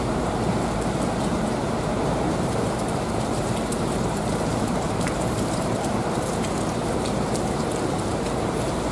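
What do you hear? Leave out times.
Steady heavy rain on wet pavement, mixed with the low running of bus engines as buses move slowly out.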